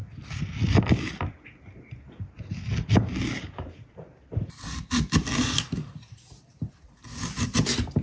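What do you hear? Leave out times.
A large kitchen knife cutting through a firm quince into a wooden cutting board.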